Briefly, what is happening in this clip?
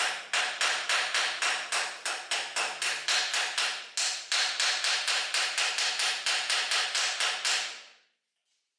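Hammer striking a rusty iron bar clamped in a bench vise.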